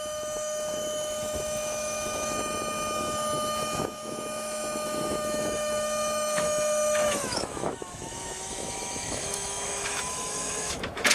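Waltco hydraulic lift gate's pump motor whining steadily as the platform rises; about seven seconds in its pitch drops sharply and it runs on lower. It stops near the end, followed by a quick run of metal clanks and rattles as the gate folds up.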